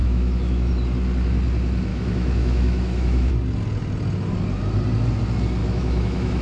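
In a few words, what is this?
truck engine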